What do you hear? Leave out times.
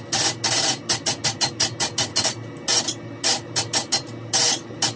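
Postwar Lionel O-gauge toy log train running on tubular track, sped up to double speed. A steady motor hum runs throughout.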